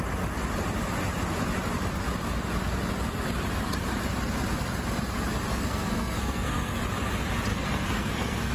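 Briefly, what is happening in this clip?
Engines of several vintage tractors running as they drive slowly past one after another, a steady low engine note with no let-up.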